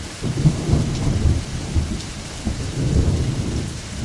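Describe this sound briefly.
Steady heavy rain with rolling thunder.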